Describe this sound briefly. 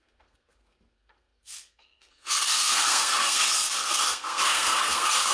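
Compressed air from an air compressor's blow gun blowing grinding chips out of a chainsaw cylinder.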